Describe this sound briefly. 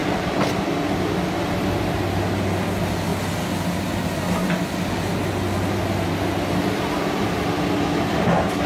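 MST M300LC crawler excavator's diesel engine running steadily under load while it digs, with a steady hum from the engine and hydraulics.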